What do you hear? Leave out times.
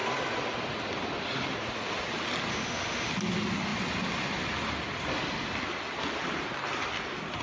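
Seba FR1 inline skates on 80 mm wheels rolling over smooth concrete.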